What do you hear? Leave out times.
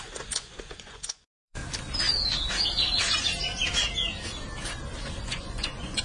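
Close-miked eating sounds: wet chewing and sucking with many small clicks, from braised pig's feet.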